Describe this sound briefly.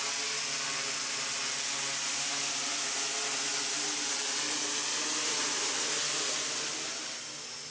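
Quadcopter's four KDA 20-28M brushless motors spinning Gaui 10-inch propellers, whining loudly close by as it hovers low, with a rushing hiss of air and a pitch that wavers slightly with throttle.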